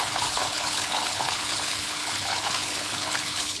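Kitchen tap running into a stainless steel sink, water splashing over pea eggplants in a plastic colander as they are rinsed by hand. The flow stops near the end.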